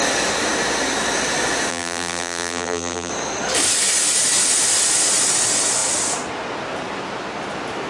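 Kyoto Municipal Subway 20 series train with Mitsubishi SiC inverter drive, running at speed and heard from inside the carriage: steady running noise, with a sudden loud hiss a little under three and a half seconds in that lasts about two and a half seconds before fading back.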